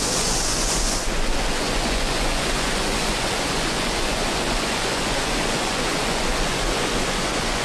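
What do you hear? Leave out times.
Steady rush of a tall waterfall falling into a gorge, with a gusty low rumble of wind on the microphone.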